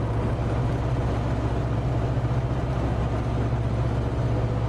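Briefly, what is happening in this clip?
Steady road noise inside a UAZ Patriot's cabin at highway speed: a low rumble of engine and tyres.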